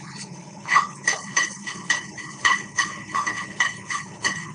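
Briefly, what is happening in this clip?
Spoon stirring peanuts and coriander seeds as they dry-roast in a pan over a high flame.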